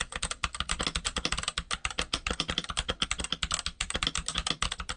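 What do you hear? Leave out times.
Redragon K530 Pro mechanical keyboard with lubed Redragon Brown tactile switches and OEM-profile doubleshot ABS keycaps being typed on fast and continuously. A few separate key clicks come first.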